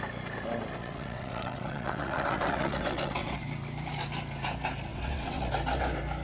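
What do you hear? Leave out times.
A motor vehicle's engine running steadily with a low hum and road noise.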